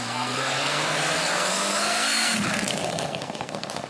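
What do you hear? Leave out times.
Hillclimb race car engines accelerating hard, starting with a Mitsubishi Lancer Evo IX. The pitch climbs in repeated rising sweeps and drops back at each gear change.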